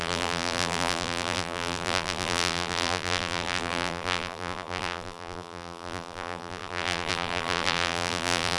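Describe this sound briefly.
SYM scooter's engine revving up as it pulls away.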